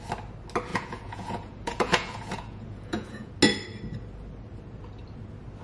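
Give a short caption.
Food preparation at a kitchen counter: utensils clicking and clinking against dishes in irregular taps.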